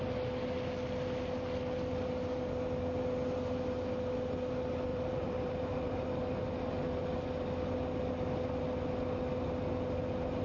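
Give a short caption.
A water truck's engine-driven water pump running with a steady, even hum, while water hisses out of the hose-reel nozzle under pressure.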